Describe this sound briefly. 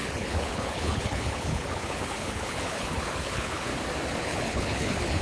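Sea waves washing and breaking against shoreline rocks, a steady surf noise, with wind rumbling on the microphone.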